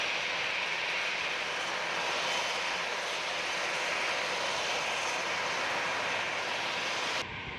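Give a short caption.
Twin-engine jet airliner's turbofan engines running as it taxis, a loud steady rushing.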